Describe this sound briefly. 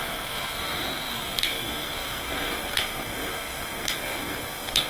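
Stone arrowhead being pressure-flaked with an antler tine.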